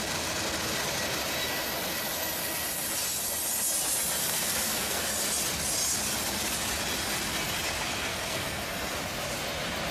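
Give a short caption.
Freight cars rolling past on the rails in a steady rumble and clatter of wheels.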